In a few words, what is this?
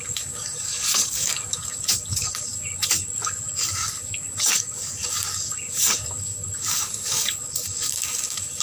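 digging bar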